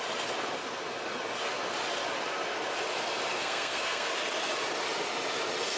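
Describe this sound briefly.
Automatic car wash heard from inside the car.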